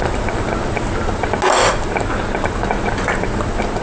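A metal spoon clinks once against a metal cooking pot about one and a half seconds in, with a short ring. Behind it are faint, scattered ticks from thick milk-cooked rice simmering on a low flame.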